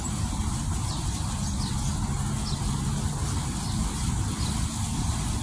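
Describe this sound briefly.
Fountain jets splashing steadily into their basin, an even rushing hiss, over a low steady rumble. Faint short high chirps come through now and then.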